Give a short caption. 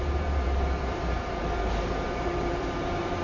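Shinano Railway 115-series electric train rolling slowly into a station platform: a steady low rumble with a continuous hum, and a few faint knocks.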